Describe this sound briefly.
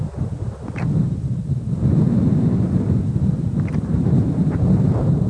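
Wind buffeting the camcorder microphone: a continuous low rumble that swells and falls.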